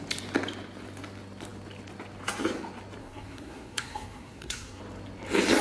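Close-up eating sounds: biting and wet chewing of stewed beef, with squelching as a gloved hand dips the meat into a bowl of chili-oil sauce. Several separate loud moments come about a second apart or more, the biggest near the end, over a faint steady low hum.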